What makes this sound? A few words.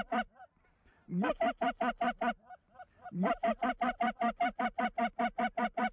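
goose call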